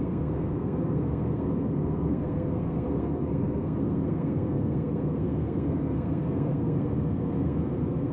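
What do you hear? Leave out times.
Steady cabin noise of a jet airliner at cruise: a constant deep rumble of engines and rushing air, with a faint steady hum underneath.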